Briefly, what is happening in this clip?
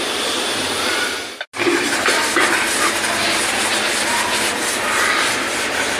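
Hot oil sizzling in a steel kadai: a steady hiss with faint crackles.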